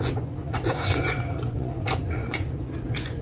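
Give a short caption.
Close-miked eating: chewing with wet mouth clicks and smacks as pork curry and rice are eaten by hand, with soft squishing of rice mixed in the fingers.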